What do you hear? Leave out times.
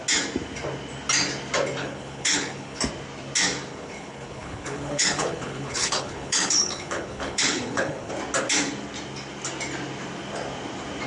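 A metal tool knocking and scraping against a rusty steel harvester block as it is cleaned.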